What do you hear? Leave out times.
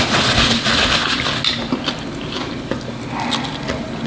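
Close-miked chewing and mouth sounds of someone eating rotisserie chicken.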